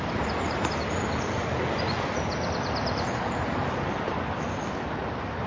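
Steady rush of a river flowing, with small birds chirping high above it: scattered chirps and a quick run of about seven notes near the middle. A single click about half a second in.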